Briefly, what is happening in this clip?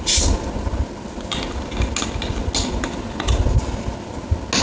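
Scattered faint clicks and light taps from a plastic soda bottle being handled.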